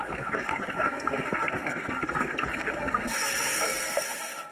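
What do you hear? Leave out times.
A scuba diver breathing through a Mares regulator, heard underwater.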